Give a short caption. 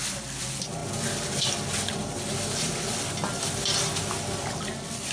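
Seasoned raw chicken pieces being mixed by hand in a stainless steel bowl with a little water: a continuous wet, sloshing, squelching noise, with a few sharp knocks against the bowl.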